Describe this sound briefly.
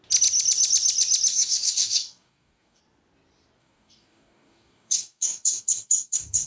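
Velvet-fronted nuthatches, male and female, calling.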